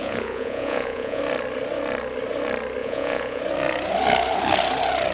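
Wind wand whirled in circles, its large rubber band, stretched on a wooden bow-shaped frame and tightened a little, vibrating in an aircraft-like hum that pulses with each swing. The pitch sags, rises about three and a half seconds in, and falls again near the end.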